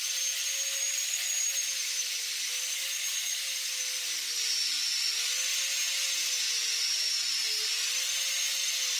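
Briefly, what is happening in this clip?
Angle grinder with a thin cutting disc running continuously as it cuts through an onion clamped in a vise.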